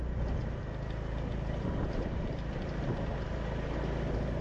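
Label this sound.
engine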